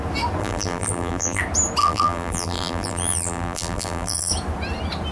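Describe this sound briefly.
Tui singing: a scattered run of sharp clicks, short whistles and high chirping notes in two spells.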